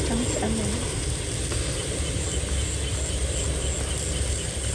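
Slices of cow udder sizzling on a charcoal grill grate as a faint, steady hiss, with a few light clicks as forks turn the pieces.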